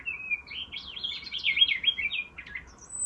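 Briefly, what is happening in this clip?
Male purple finch singing: long, rapid, jumbled warbling songs in three main bouts, with a few thin high notes between them.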